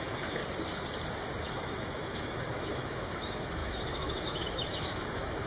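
Outdoor ambience: a steady background hiss with faint, scattered songbird chirps.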